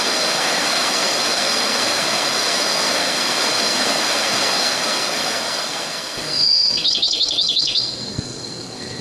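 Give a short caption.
Small waterfall cascading over mossy rock steps in a forest stream, a steady rush of water.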